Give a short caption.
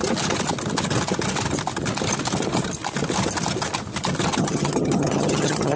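A horse's hooves clip-clop steadily on a paved road as it pulls a cart, over a steady rumble of the cart rolling.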